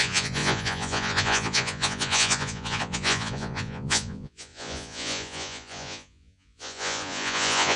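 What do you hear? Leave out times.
Packaging handled up close: paper and plastic bags and tissue paper rustling and crinkling, with dense crackles and light taps. It comes in short takes that stop and start abruptly.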